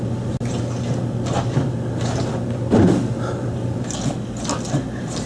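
A child throwing herself onto a large foam-filled bean bag chair and rolling over it: one soft thump about two and a half seconds in, with smaller bumps and shifting around it, over a steady low hum.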